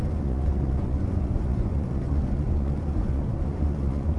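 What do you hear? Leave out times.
Cabin noise of a Boeing 787-9 on its takeoff roll, heard at a window seat beside its Rolls-Royce Trent 1000 engine: a steady deep rumble of jet engines and wheels on the runway.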